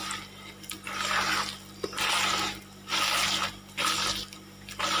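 A hand squelching and slapping thick rice-flour and coconut-milk batter in a plastic basin, a wet squish about once a second as the batter is beaten by hand.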